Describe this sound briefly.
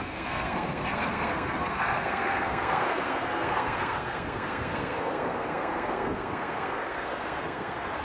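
Jet engines of a McDonnell Douglas MD-11F freighter on final approach: a steady roar with a high whine.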